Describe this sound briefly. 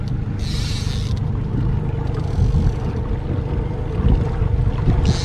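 A boat's outboard motor runs steadily under heavy wind and water rumble, broken by several short bursts of hiss.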